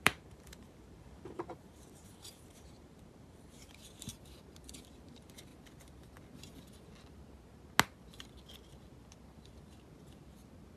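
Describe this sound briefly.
Hobby nippers snipping plastic model-kit parts from their runners.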